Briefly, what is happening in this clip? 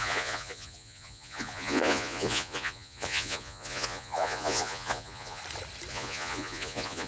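Water sloshing and splashing as a person wades through a shallow river pool, with irregular wet slaps and knocks on a stone slab as a wet cast net is handled on the rock. A faint steady high whine sits underneath.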